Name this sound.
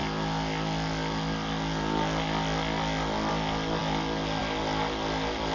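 massage gun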